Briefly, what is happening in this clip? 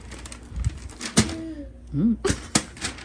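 A scattering of light clicks and taps from a toddler's hands handling a wrapped present and a plastic Christmas ornament.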